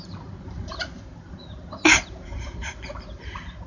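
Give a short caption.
Young chickens peeping and clucking, with many short high peeps through the whole stretch.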